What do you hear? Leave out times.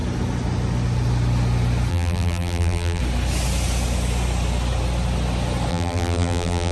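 Semi-truck diesel engine running steadily.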